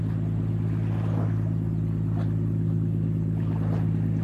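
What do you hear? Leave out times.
Steady low drone of a boat engine running at constant speed, with light wash of water and wind in the background.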